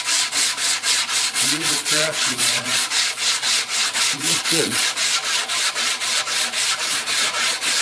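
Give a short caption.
Hand sanding a 5160 spring-steel sword blade with 80-grit sandpaper.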